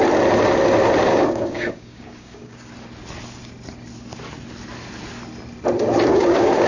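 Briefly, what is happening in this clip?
Electric sewing machine stitching a seam through PUL fabric in three runs.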